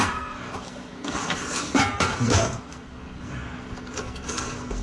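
Plastic rice cooker housing being handled and set down on a tile floor: a few knocks and rattles, the loudest a pair about two seconds in.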